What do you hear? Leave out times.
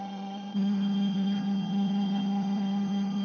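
Stepper motor of a V-Slot Mini V linear actuator, driven by an A4988 stepper driver, humming at one steady pitch as it runs the gantry plate along the rail. The hum rises and falls slowly with the travel.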